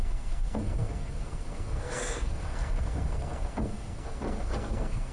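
Scattered soft knocks and clicks over a steady low rumble, with a brief hiss about two seconds in: handling noise from people shifting and readying gear inside a hunting blind.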